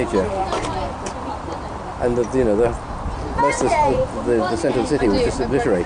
Efford Walk Two: Talking about the memorial - Talking about the memorial
Plymouth, UK, 24 September 2010, ~17:00